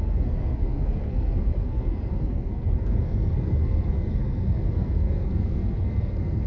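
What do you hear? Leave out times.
Steady low road and tyre rumble with a light wind hiss, heard from inside the cabin of a Tesla Model Y cruising downhill at about 53 mph on regenerative braking.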